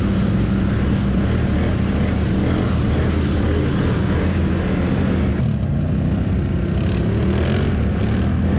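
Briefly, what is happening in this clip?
ATV engine running and revving, its pitch rising and falling repeatedly as the throttle is worked.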